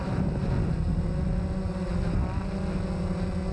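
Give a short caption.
Electric motors and propellers of a small radio-controlled aircraft, heard from its onboard camera.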